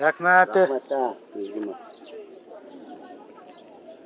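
A man's voice speaking for about the first second and a half, then a low, steady outdoor background.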